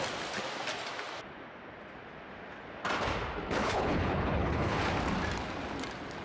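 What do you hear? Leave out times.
Volvo XC90 hitting the offset crash barrier at 64 km/h.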